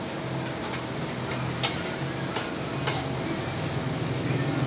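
Long knife chopping and scraping food filling on a flat steel griddle, with a few sharp metal clicks around two to three seconds in, over the steady sizzle of frying.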